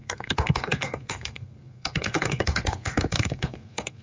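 Computer keyboard being typed on quickly, two runs of rapid key clicks with a short pause of about half a second between them.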